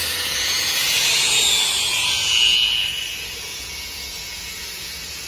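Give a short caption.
A power tool cutting steel reinforcing bar.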